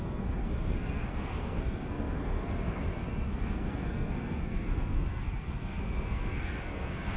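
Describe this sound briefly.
Airbus A321-211 jet airliner's twin CFM56-5B turbofan engines at takeoff thrust during the takeoff roll, a loud steady rumble with a higher whine on top.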